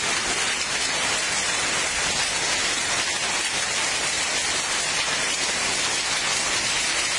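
Heavy storm rain pouring down steadily in a hailstorm, a dense, even hiss of water falling on the ground and surfaces.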